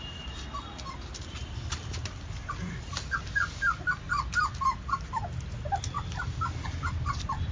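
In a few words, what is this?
puppy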